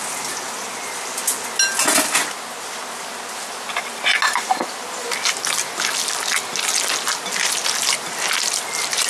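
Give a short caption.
Spoon and utensils clicking and knocking against ceramic ramekins, bowls and dishes during food preparation at a table.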